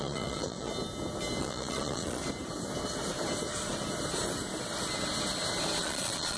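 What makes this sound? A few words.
steam locomotive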